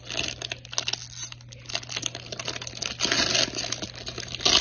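Trading cards and their crinkly packaging being handled: rustling and crinkling in quick, irregular bursts, louder near the end.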